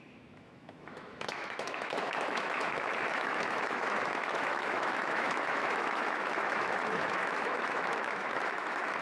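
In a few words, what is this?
audience applause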